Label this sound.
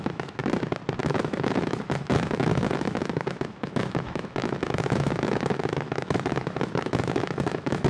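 fireworks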